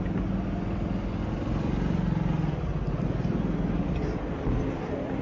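Car engine running close by amid a noisy street crowd, with indistinct voices and the rustle of the phone being jostled; a single sharp thump about four and a half seconds in.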